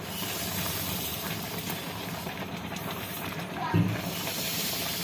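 Granulated sugar pouring from a bag into a small steel glass and being tipped into a pan: a steady rustling hiss of falling grains, with one brief louder sound about three and a half seconds in.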